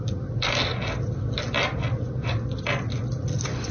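Tarot cards being shuffled and handled, a few short, irregular papery flicks and taps.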